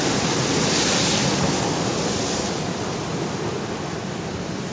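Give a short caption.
Ocean surf.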